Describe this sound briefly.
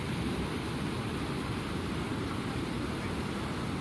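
Fast mountain river rushing over boulders and rapids: a steady, unbroken whitewater noise.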